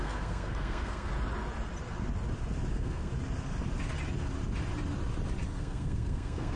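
Steady running rumble of a moving road vehicle, its engine and tyres heard from on board.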